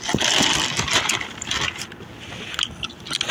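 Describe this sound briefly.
Small dog chewing bits of chicken, with faint crunching and sharp clicks as it noses about on gravel.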